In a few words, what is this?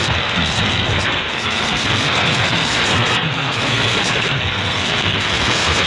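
shortwave radio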